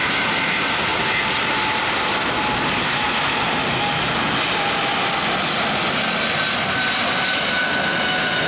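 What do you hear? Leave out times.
Boeing 777-200LR's two GE90 turbofans at takeoff power during the takeoff roll: a loud, steady jet rushing noise with high whining fan tones that slowly fall in pitch as the airliner passes.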